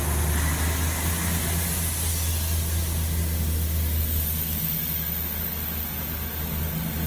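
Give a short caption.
Class 159 diesel multiple unit pulling out of the platform, its diesel engines running with a deep steady drone as the carriages roll past.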